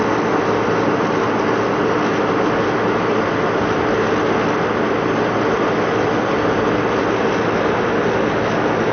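Steady, unchanging machinery noise with a faint hum, from equipment running at a bitumen tanker-loading station.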